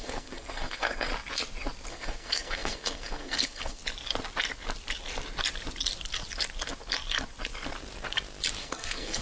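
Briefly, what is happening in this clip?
Close-miked eating of orange seafood pieces: biting and wet chewing, with frequent crisp clicks and crackles throughout.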